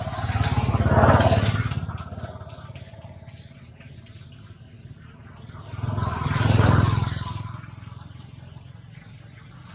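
Outdoor ambience with scattered short high chirps. Two swells of rushing noise rise and fade, one about half a second in and one about six and a half seconds in.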